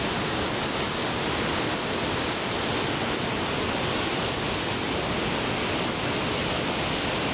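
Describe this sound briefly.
Whitewater of the Spokane River running near flood stage: a loud, steady rush of churning rapids.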